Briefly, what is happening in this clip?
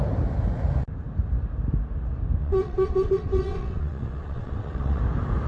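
Heavy trucks driving past one after another: diesel engines running.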